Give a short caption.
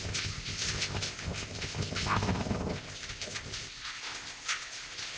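Strong storm wind gusting with rain.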